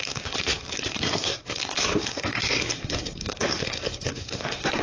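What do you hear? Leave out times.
A small packet crinkling and rustling as hands open it and search through it, with irregular crackles throughout.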